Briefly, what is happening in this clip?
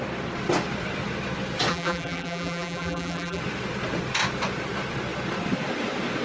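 Engine idling steadily.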